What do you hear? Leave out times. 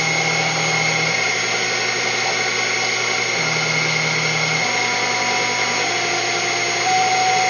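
Sherline CNC mill cutting Delrin while its rotary axis turns with the other axes: a steady high whine.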